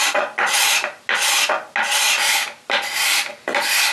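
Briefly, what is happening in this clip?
Sandpaper rubbed by hand over a dried wood-filler patch in burled veneer, sanding it flush.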